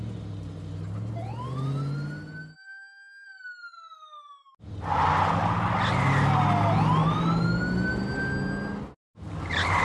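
Police car siren wailing in slow rising and falling sweeps over a car engine revving, in three stretches broken by abrupt cuts; the siren sounds on its own for a moment between the first two.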